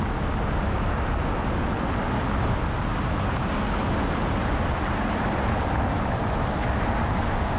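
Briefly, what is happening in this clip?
Car driving on slushy, snow-covered city roads, heard through a camera mounted outside the car: a steady rush of tyre and road noise with low wind rumble on the microphone.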